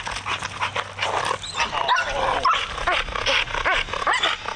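Dog whining and yelping in short, high, rising-and-falling cries, several a second: the riled-up whining of a keyed-up working dog eager to go for the bite.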